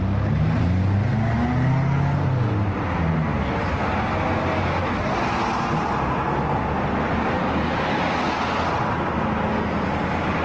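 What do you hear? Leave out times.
Leyland National single-deck buses with Leyland 510 diesel engines driving past one after another, the engine note rising and falling in pitch as each bus pulls by, over steady road noise.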